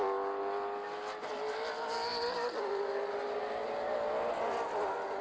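V8 Supercar's V8 engine running hard at high revs. Its note climbs slowly, then drops sharply at gear changes near the start and about halfway through, with a smaller dip later on.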